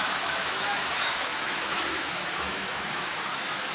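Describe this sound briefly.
Artificial rock waterfall pouring into a koi pond: a steady rush and splash of falling water.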